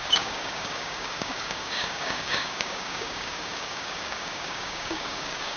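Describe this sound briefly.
Heavy rain falling steadily.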